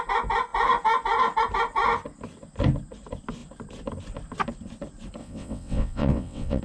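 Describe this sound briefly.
Rustling and clattering of a cardboard box and plastic parts being handled, with sharp knocks.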